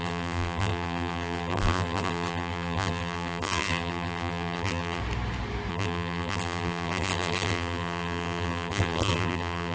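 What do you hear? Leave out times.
Cellophane shrink wrap being torn and peeled off a plastic DVD case, crinkling in two long stretches.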